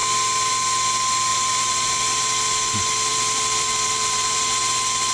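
Sherline CNC mill running, with steady spindle-motor noise. A steady whine from a stepper motor driving the table starts just after the beginning and cuts off near the end.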